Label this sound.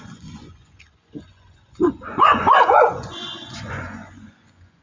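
dog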